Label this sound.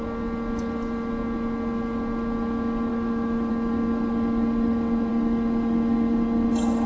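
air conditioner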